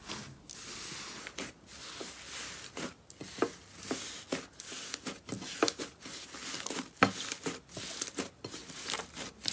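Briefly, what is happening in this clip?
Thick, sticky, mud-like slime being pressed, torn and kneaded by hand, giving a dense run of irregular crackles and tearing sounds.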